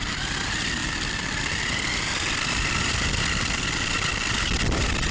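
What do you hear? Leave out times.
Small electric motor and gearbox of a Mini Rock Climber toy RC truck whining, rising in pitch several times as it accelerates, over a steady rumble of its tyres on the rough car-park tarmac.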